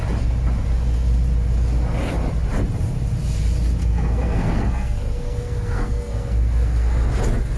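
Steady low drone of a Sargo 31 motorboat's engine heard inside the closed wheelhouse while running at about 9 knots, with a few dull thuds as the hull meets short, steep waves.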